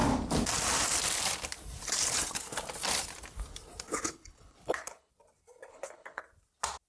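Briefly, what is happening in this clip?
Cardboard box and its plastic and paper packing being handled, torn and crinkled as a part is unpacked by hand: a run of irregular rustling bursts.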